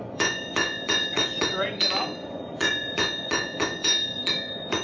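Hand hammer striking red-hot 3/8-inch square steel bar on an anvil face, about three blows a second in two runs with a short break about two seconds in. Each blow leaves the anvil ringing briefly.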